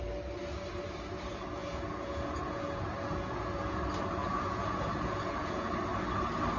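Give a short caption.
A2-class Melbourne tram running along street track, heard from the front of the car: a steady rumble of wheels on the rails with a steady motor hum.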